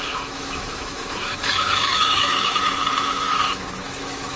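A wad of paper towel rubbing against a wood blank spinning slowly on a wood lathe as thin CA glue is spread over it: a soft hiss that swells between about one and a half and three and a half seconds in. The lathe's low, steady hum runs underneath.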